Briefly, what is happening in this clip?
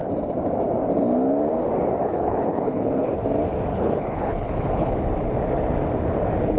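An old Kawasaki KX250 two-stroke dirt bike engine, heard from the rider's helmet, pulling along a trail.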